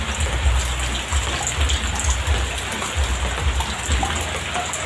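Light rain pattering steadily, with irregular low rumbling thumps underneath.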